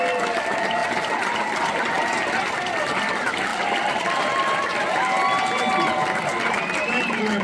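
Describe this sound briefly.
Large theatre audience cheering and shouting.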